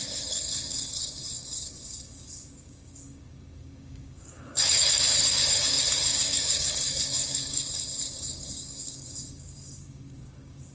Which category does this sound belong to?
Sound effects > Objects / House appliances